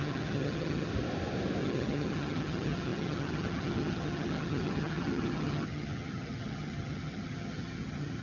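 Wind blowing across the microphone with the rush of surf breaking on a sandy beach, a steady noise heaviest in the low end. The sound shifts and drops a little about two-thirds of the way through.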